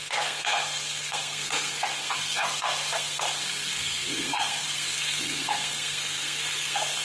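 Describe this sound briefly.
Minced meat (kefta) sizzling as it browns in a nonstick frying pan, with a metal spoon scraping and tapping against the pan as it stirs.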